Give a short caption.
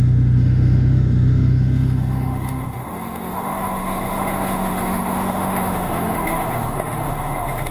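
Can-Am Commander 1000 side-by-side's engine running as it drives along a rough gravel trail.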